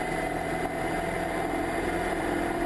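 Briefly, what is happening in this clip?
Onboard sound of a Locost Lotus 7-replica race car at racing speed: the engine running hard under load.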